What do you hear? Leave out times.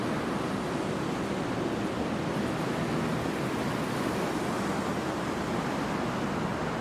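Steady rushing noise inside a concrete pedestrian underpass, even throughout with no distinct events.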